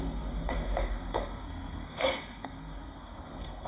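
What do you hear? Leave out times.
Wooden toy train track pieces knocking and clicking as they are fitted together and set down on the floor: a scattering of sharp knocks.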